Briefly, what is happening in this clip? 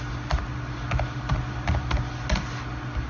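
Fingers tapping and clicking on a laptop's plastic touchpad and palm rest: faint, irregular clicks, about fifteen in all, with a steady low hum underneath.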